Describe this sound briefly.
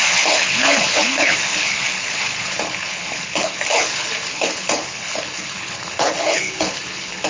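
Chopped tomatoes and sliced onions sizzling in hot oil and ghee in a metal kadai, with a spatula scraping and knocking against the pan as they are stirred.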